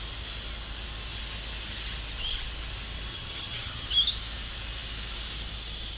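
Steady faint outdoor background hiss with a small bird chirping briefly twice, about two seconds in and again nearly two seconds later.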